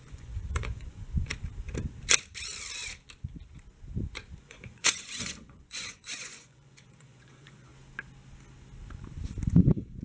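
Cordless power ratchet spinning lug nuts off a car wheel. Its motor hums steadily in two runs of about three seconds each. In between come sharp clicks and short metallic rattles as the tool and nuts are handled.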